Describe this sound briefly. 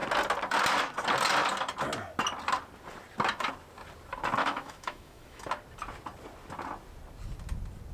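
Stepladder clattering and clicking as it is shifted and climbed.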